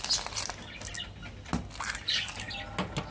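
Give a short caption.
Plastic candy surprise ball being pried open in the hands: a run of light clicks and crackles.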